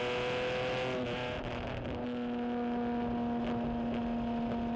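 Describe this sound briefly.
Onboard sound of a 1951 HW Alta-Jaguar's Jaguar straight-six racing engine under full race load, its revs climbing and dropping back several times as it changes up and down through the gears.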